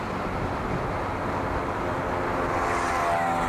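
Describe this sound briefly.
Onboard sound of a vehicle cruising on a highway: steady engine hum mixed with road and wind noise, swelling a few times.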